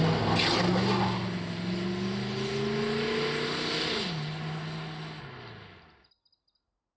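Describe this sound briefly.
Vintage car engine pulling away.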